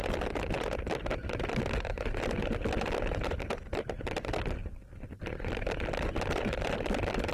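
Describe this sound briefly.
Radio-controlled truck driving.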